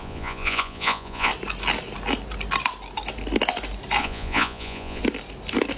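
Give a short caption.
Crushed ice crunching and crackling in a dense run of sharp clicks, with a plastic zip-lock bag crinkling as a hand rummages through the ice.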